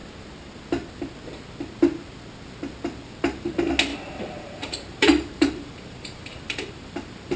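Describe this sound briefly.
Irregular small clicks and taps of a hose clamp and fuel line being handled and fitted at a small-engine carburetor.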